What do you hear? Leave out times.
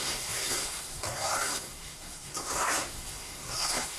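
A spoon stirring and scraping a thick, wet pumpkin-and-sugar mash in a metal kadhai as it cooks, with a steady sizzle and irregular sharp clicks of the spoon against the pan. The sugar has just melted and let out its water into the mixture.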